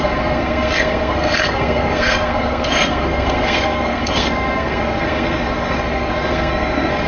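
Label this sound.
file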